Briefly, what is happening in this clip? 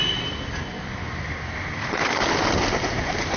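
Feral pigeons cooing as they feed.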